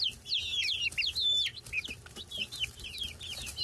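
A group of young chickens peeping: many short, high-pitched, mostly falling cheeps from several birds at once, overlapping in a steady chatter.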